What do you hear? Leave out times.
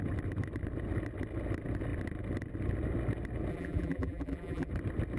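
Classic scooter's two-stroke engine running steadily on a gravel road, with tyre and wind noise.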